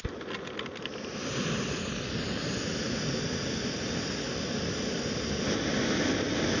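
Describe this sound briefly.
Backpacking canister gas stove: a few light handling clicks and faint hiss.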